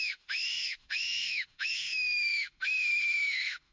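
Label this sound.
fox whistle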